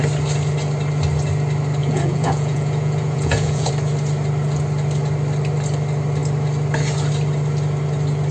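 A metal spatula scrapes and clicks against a stainless steel wok and a ceramic plate as saucy braised pork ribs are spooned out, with soft wet squishes. There is a sharper knock about three and a half seconds in and another near the end, over a steady low hum.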